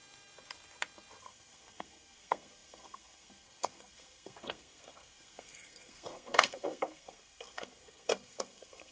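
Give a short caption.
Scattered plastic clicks and knocks as an air filter is seated and its plastic cover pressed onto the air filter base of a Briggs & Stratton Quantum engine.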